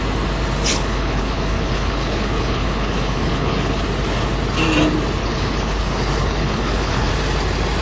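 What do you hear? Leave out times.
Sumitomo SH210-6 hydraulic excavator working a load into a dump truck.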